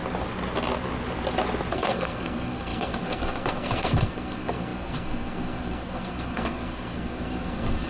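Foil-wrapped trading card packs and their box being handled: scattered crinkles and small clicks, with one sharper tap about one and a half seconds in, over a steady low hum.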